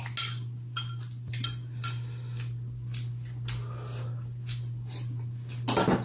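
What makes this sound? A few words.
cutlery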